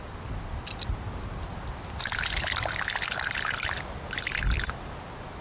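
Water poured from a bottle into a metal camping mug: two light clicks, then a pour lasting almost two seconds, and a shorter second pour ending in a low thump about four and a half seconds in.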